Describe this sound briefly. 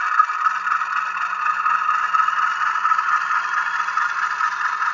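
H0-scale model diesel locomotive and hopper cars rolling along the track: a steady rattle and scrape of small metal wheels on the rails and the drive running.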